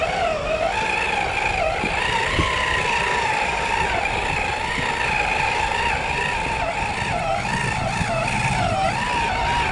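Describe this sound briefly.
RC rock crawler's electric motor and geared drivetrain whining steadily, the pitch wavering up and down as the throttle is worked while it crawls along the trail.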